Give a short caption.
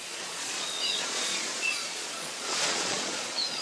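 Seagulls calling, many short cries, over the steady wash of surf.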